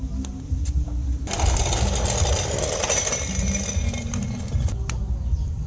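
Small electric drive motor and plastic gears of a Huina RC road roller whirring under load as it tows an RC dump truck on a cable. From about one and a half seconds in, a louder hissing, scraping rattle lasts some three seconds, with a few sharp ticks.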